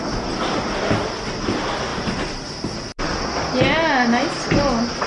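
Suitcase wheels rolling with footsteps along a hard corridor floor. After a brief break, a person's voice, wordless and swooping up and down in pitch, is heard around the middle.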